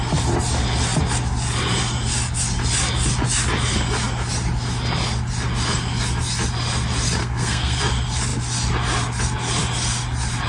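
Back scratcher rubbing through a cat's fur in quick repeated strokes, a faint scratching rasp, with a couple of light clicks about half a second in.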